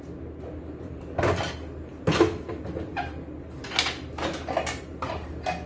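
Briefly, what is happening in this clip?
Irregular clicks, knocks and rattles of the plastic housing and parts of a CNY E960 embroidery machine being handled and taken apart by hand.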